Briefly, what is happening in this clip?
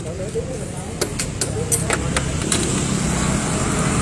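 A series of sharp clicks and rattles as a Suzuki Sport 120 motorcycle's seat is unlatched and lifted, over a low steady background hum.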